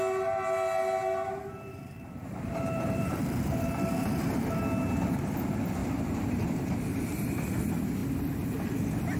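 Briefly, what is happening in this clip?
Train horn sounding a chord of several notes in a long blast, a short break.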